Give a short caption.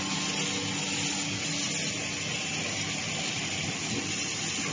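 Automatic V-fold facial tissue production line running: a steady mechanical din with a low, even hum underneath.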